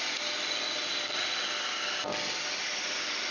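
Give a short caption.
Gouge cutting the face of a spinning spalted wood blank on a wood lathe: a continuous scraping rush of wood being shaved, with the lathe motor humming steadily underneath.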